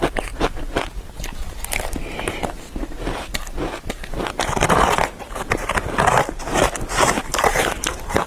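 Close-miked crunching of powdered shaved ice coated in purple sweet potato powder, bitten and chewed mouthful after mouthful as a dense, irregular crackle, louder about four and a half and six and a half seconds in.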